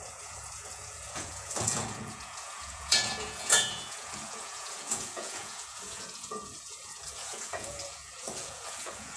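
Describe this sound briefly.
Chicken pieces being stirred with a wooden spoon through a thick honey, soy and ketchup sauce that is sizzling steadily in an aluminium pot on the stove.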